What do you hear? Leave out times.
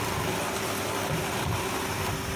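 Numatic Henry Hound HHR200-2 vacuum cleaner running with a steady motor hum while its floor head is worked over a wooden floor.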